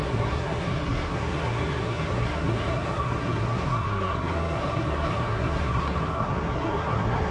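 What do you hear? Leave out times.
Concrete pump running steadily under load while pumping concrete, its diesel engine droning with a steady high whine over it.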